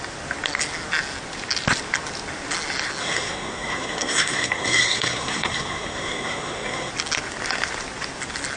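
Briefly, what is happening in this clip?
Wild honeybees buzzing around an open comb.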